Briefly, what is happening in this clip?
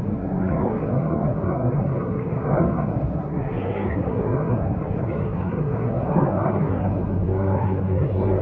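Jet airliner flying overhead, a steady low engine rumble.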